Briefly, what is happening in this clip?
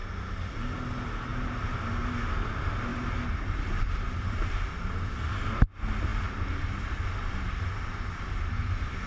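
Jet ski running at speed across open water, its engine and the rushing spray buried under heavy wind buffeting on the microphone.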